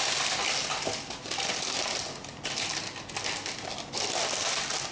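Parchment paper crinkling and rustling in irregular bursts as a sheet is pressed and folded by hand into a baking pan.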